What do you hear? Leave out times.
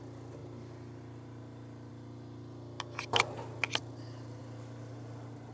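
Air Techniques AirStar 22 dental air compressor running with a steady hum, its purge-valve solenoid newly replaced.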